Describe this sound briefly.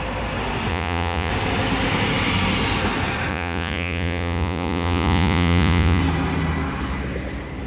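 Fire trucks driving past on an emergency run.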